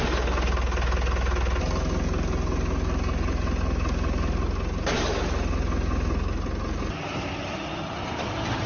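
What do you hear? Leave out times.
An engine running steadily with a low rumble, its tone shifting a few times.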